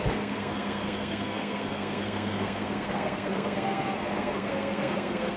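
A steady low machine hum over a noise haze, with a deeper rumble that drops away about half a second in.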